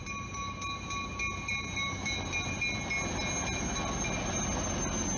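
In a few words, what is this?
rail car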